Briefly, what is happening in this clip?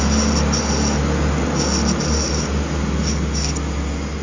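Black felt-tip marker drawn over paper.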